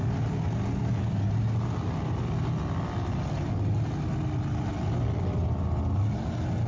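Off-road vehicle engine running loudly and steadily, its pitch shifting slightly as it revs.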